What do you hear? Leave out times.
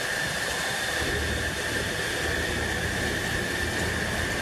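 Steady whine of a jet turbine: a constant high tone over a broad rushing noise, with no change in pitch.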